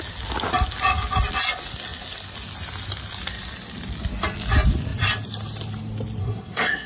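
Eggs sizzling on a Blackstone Adventure Ready 17-inch propane flat-top griddle, with a steel spatula clinking and scraping against the griddle plate a few times.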